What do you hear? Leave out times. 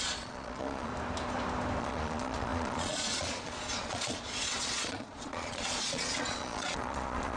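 Metal pizza turning peel scraping and rubbing across the stone oven floor in several short strokes as the pizza is rotated, over the steady rush of the gas burner flame running on high.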